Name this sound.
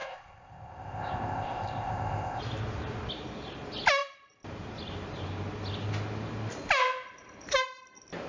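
horn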